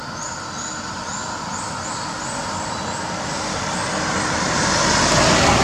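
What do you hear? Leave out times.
Road noise of a car driving past.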